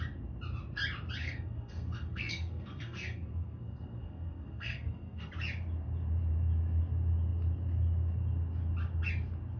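Young lutino cockatiel giving short, raspy squawks in bursts: a quick string of them in the first few seconds, a couple more around the middle, and two near the end. A steady low rumble runs underneath and is loudest in the second half.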